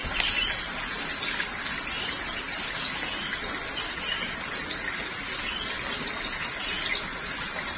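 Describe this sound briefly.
Steady high-pitched chirring of insects in the forest.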